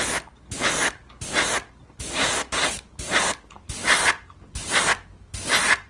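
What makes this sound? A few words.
airbrush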